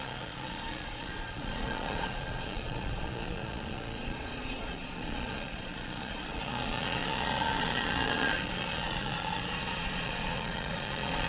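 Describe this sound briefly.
Four-wheeler (ATV) engine running under load, its pitch rising and falling as the throttle is worked on the dirt hill climbs.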